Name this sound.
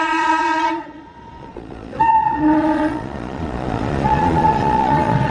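train horn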